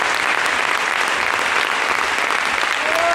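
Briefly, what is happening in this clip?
Theatre audience applauding, a dense and steady clapping.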